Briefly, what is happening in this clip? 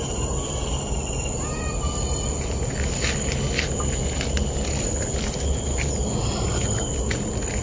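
Insects keep up a steady, high-pitched drone in tropical forest. A few short whistles slide downward, and light footsteps tread on a dirt path.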